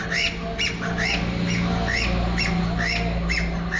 太麻里街, Taimali Township - Funeral chanting and Bird
Street in the village, Funeral chanting, Bird call, Traffic sound
Taitung County, Taiwan, 28 March 2018